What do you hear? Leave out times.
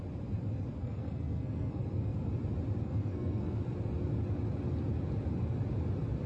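EH200 electric locomotive moving slowly at low speed.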